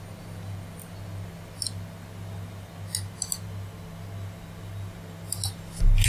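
Sparse computer mouse and keyboard clicks, with a louder thump about five and a half seconds in, over a faint steady low hum.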